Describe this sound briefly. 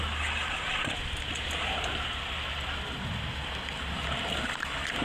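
Stunt scooter wheels rolling over a concrete skate park surface, a steady gritty rolling noise over a low rumble, with a few sharp knocks of the scooter on the concrete.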